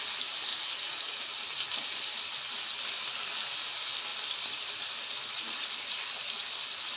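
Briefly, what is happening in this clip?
Fish steaks sizzling in hot oil in a frying pan.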